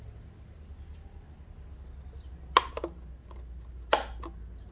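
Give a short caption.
Clear plastic paint cup knocking and sliding as it is handled and lifted off a canvas.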